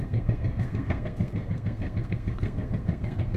diver doing something like chopping on a small, but loud, rattling boat, construction work near by